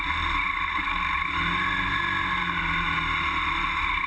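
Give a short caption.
BMW F800GS parallel-twin engine pulling the motorcycle slowly up a steep grass-and-gravel trail. The engine note rises and falls with the throttle.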